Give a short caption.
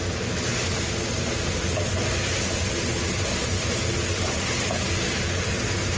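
Sliced bitter melon and ground beef sizzling steadily in a frying pan, with scattered light scrapes and taps of a wooden spatula stirring them.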